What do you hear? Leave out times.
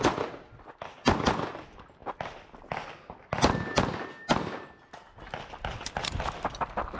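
Semi-automatic pistol fired in rapid strings of shots during a timed USPSA stage, the bursts broken by short pauses.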